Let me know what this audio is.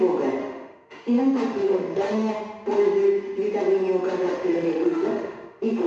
Soundscapes > Indoors
lv school fire drill russian
The voice here says "Attention, fire alarm, everyone leave the building using the exit signs and evacuation plans" Sound recorded on Samsung Galaxy A23